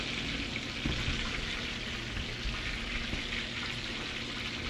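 Whole starch-coated scorpionfish deep-frying in 160 °C oil: a dense, steady sizzle and crackle of bubbling oil around the fish.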